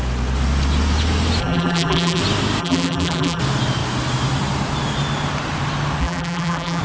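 Diesel locomotive approaching at the head of a loaded coal train, its engine running with a steady low drone. A few faint, short high chirps sound over it.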